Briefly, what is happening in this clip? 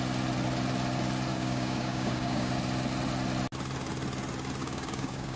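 Small diesel tractor engines running with a knocking chug.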